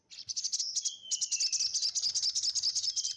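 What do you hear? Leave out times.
Caged male olive-backed sunbird singing loudly and continuously.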